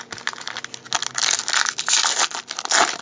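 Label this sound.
card wrapper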